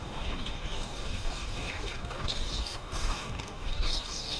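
13 Fishing Axum spinning reel being cranked, its gears turning as a jig is reeled in.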